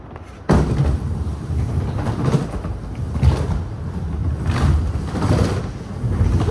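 Skateboard wheels rolling on a wooden skate bowl. A sudden loud thud about half a second in, then a steady low rumble that swells and eases about once a second as the board carves and pumps through the transitions.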